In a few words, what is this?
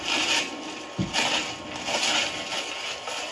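footsteps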